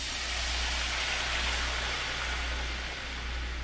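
Vegetable broth poured into a hot sauté pan of browned vegetables and spices: a sudden loud hiss and sizzle of steam as the liquid hits the pan, slowly dying down as the pan cools.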